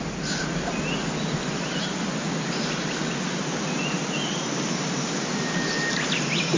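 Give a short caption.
Outdoor ambience: a steady hiss with scattered bird chirps and a few light clicks and knocks.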